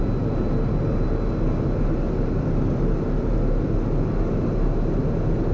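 Piper Meridian M500's Pratt & Whitney PT6A turboprop and propeller running steadily at raised power, heard inside the cockpit. The propeller is held at about 1900 rpm for a governor check during the ground run-up.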